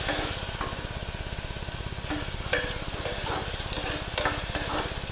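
Chopped onions frying in oil in a pressure cooker pot, a steady sizzle, stirred with a ladle that knocks and scrapes against the pot a few times.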